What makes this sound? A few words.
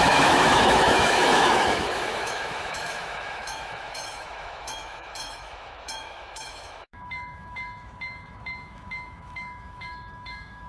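train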